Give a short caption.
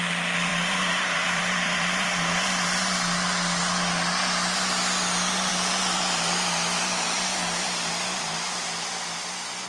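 Turbocharged diesel pulling tractors at full throttle dragging a weight-transfer sled. First a green tractor's engine holds one steady pitch.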